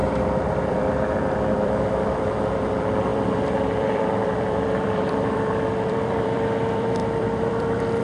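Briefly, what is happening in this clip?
Ultralight aircraft engine and propeller droning steadily. Its pitch drifts slowly down.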